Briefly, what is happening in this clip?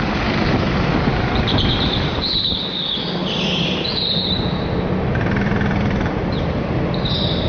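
Go-kart engines running inside a karting hall: the onboard kart's small engine drones steadily.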